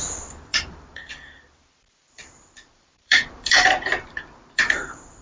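Metal parts of a motorcycle jack being handled and slid together during assembly: a few faint scrapes and scattered light clicks, with a short cluster of sharper clicks about three to three and a half seconds in.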